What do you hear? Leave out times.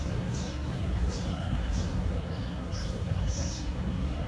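Road traffic.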